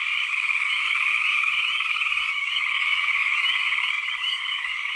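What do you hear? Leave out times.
A dense chorus of many frogs calling at once: a steady wall of overlapping calls that never pauses.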